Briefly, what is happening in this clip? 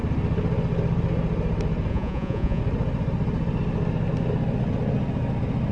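Narrowboat's inboard engine running steadily at cruising speed, a constant low, rapidly pulsing drone.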